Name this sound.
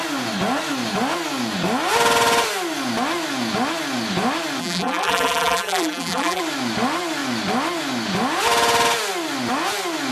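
motorcycle engine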